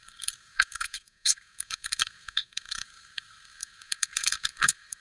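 A felt-tip marker scratching over paper at the start, then scattered small clicks and rustles as the camera is handled, with one sharp knock about four and a half seconds in.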